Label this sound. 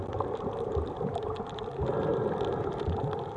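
water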